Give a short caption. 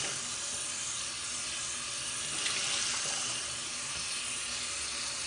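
Bathroom sink faucet running steadily into the basin, with irregular splashes as a sponge is rinsed and squeezed under the stream.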